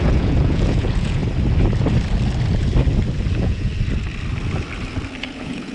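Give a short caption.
Wind buffeting the microphone of a handlebar-mounted camera on a mountain bike descending a dirt trail, with the rumble of tyres on dirt and frequent knocks and rattles from the bike over bumps.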